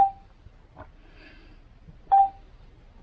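Tyent water ionizer's touchscreen giving two short key-press beeps, about two seconds apart, as its buttons are pressed.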